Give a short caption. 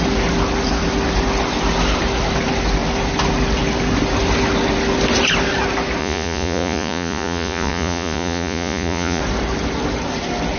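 Steady background hum and low rumble of an enclosed indoor fishing pond.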